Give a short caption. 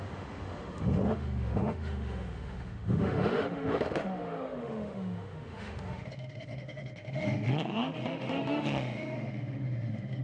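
Car engines revving in a run of short clips.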